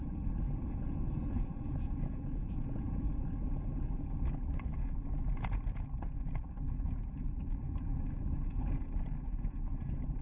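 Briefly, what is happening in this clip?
Steady low rumble of a bicycle's tyres rolling over a gravel path, mixed with wind buffeting the action-camera microphone, with scattered sharp clicks and rattles.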